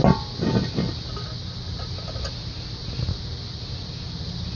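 One sharp metallic clank about a quarter second in as the cast-iron gas-tank part is handled, followed by a few faint handling ticks. A steady high chirring of insects runs underneath.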